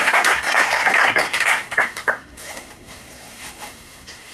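A small group clapping, dying away a little over two seconds in.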